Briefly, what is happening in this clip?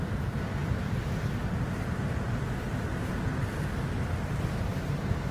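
Steady low rumble of wind buffeting the microphone, mixed with the wash of churning water around a ship's bow.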